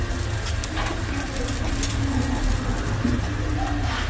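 A bird cooing faintly in short low phrases over a steady low hum.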